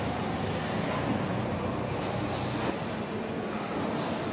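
Steady machinery running on a production line: a dense, even mechanical din with a few short hisses and a single click.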